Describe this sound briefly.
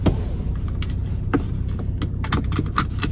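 Steady low hum of a car idling, heard inside the cabin, with scattered clicks, knocks and rattles of things being handled in the seat.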